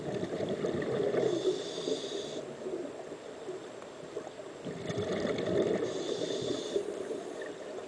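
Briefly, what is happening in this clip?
A scuba diver breathing through a regulator underwater.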